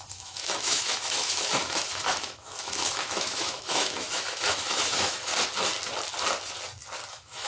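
Plastic zip-top bag filled with shaving cream and paint, crinkling irregularly as a child's hands squeeze and knead it.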